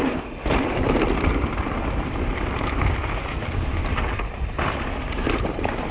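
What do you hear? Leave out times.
Mountain bike riding fast down a rough trail: continuous tyre noise over gravel and rock, with the bike rattling and knocking, and wind rumbling on the camera microphone.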